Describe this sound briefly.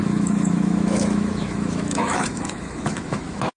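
Perforated metal ladle stirring a curry in a clay pot, with scattered light clinks and scrapes against the pot, over a low steady hum in the background.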